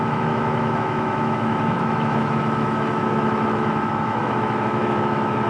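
An engine running steadily at idle, a constant hum with several fixed tones.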